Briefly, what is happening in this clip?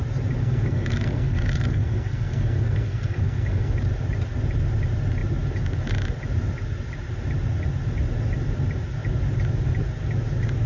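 Low, steady rumble of a car driving on a city road, heard from inside the cabin.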